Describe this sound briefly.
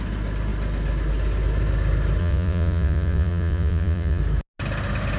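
Ford LN9000 truck's diesel engine running steadily at idle, heard close up in the engine bay with the fan turning.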